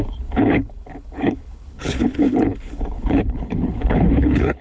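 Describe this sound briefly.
Underwater sloshing and knocking from a spearfisher swimming with a camera-mounted speargun, picked up through the camera's housing in irregular surges.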